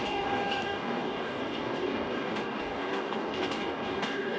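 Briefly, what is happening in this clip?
Locomotive-hauled KORAIL Line 4 electric multiple unit running on the track, its wheels clicking over rail joints.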